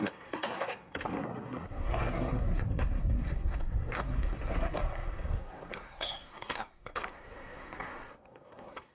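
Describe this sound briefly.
Skateboard on concrete.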